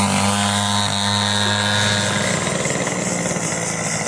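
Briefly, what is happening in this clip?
OS 61cc two-stroke petrol engine and propeller of a large radio-control P-51D Mustang model.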